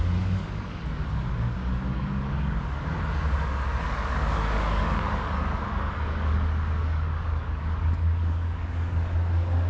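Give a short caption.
Street traffic on a city boulevard: cars driving past with a continuous low engine rumble and tyre noise, swelling several times as vehicles go by.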